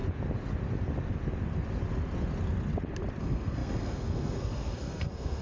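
Wind buffeting the microphone of a bicycle-mounted camera while riding, over the steady rumble of city car traffic. A few short sharp ticks come about two and a half seconds in and near the end.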